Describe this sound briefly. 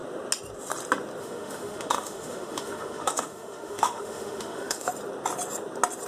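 A metal spoon clinking and scraping against stainless-steel bowls and a steel jar as roasted black sesame seeds and jaggery are tipped and scooped in. Many sharp, ringing clinks come at uneven intervals, with soft scraping and sliding between them.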